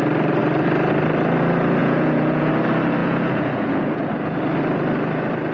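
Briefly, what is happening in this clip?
Honda CB400SS air-cooled single-cylinder engine running as the motorcycle is ridden at steady speed, heard from the rider's position under a steady rush of wind and road noise.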